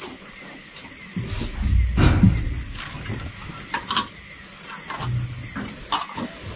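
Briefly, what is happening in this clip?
Steady high-pitched chorus of crickets trilling at night, with scattered light knocks and clinks of plates and a serving pot.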